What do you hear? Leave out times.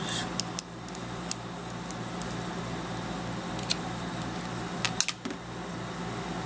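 Light plastic clicks and rustling as an iPad's white USB power adapter and charging cable are handled and the cable's USB plug is pushed into the adapter, over a steady low hum.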